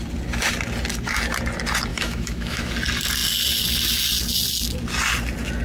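Plastic zip-top bead bags crinkling and rustling faintly as they are handled, with scattered light clicks and a denser stretch of crinkling about three to four and a half seconds in.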